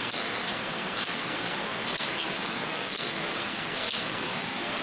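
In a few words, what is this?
hand wrench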